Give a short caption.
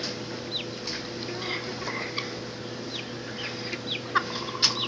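Backyard chickens and guinea fowl clucking and calling.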